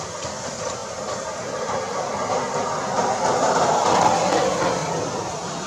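A passing vehicle: a steady noise that swells to a peak about three and a half seconds in and then fades.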